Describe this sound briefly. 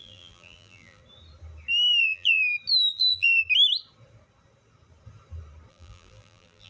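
Oriental magpie-robin singing.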